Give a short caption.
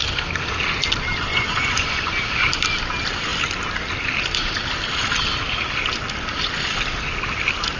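Kayak paddle strokes splashing and river water rippling and lapping around a racing kayak, a steady wash with many small splashes and drips throughout.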